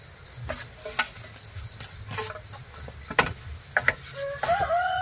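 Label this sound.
rooster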